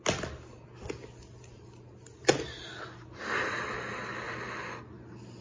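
Paint markers being handled on a table: a few light clicks and taps, the sharpest about two and a half seconds in, then a scratchy hiss lasting about a second and a half.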